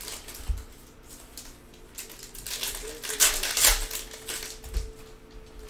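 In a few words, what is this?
card pack wrapper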